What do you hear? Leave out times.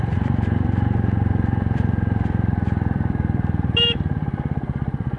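Motorcycle engine running as the bike is ridden, heard from the rider's seat.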